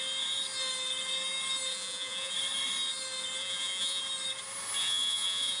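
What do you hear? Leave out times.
Small handheld rotary tool spinning a grinding bit against a steel adjustable wrench: a steady high-pitched motor whine with a grinding hiss.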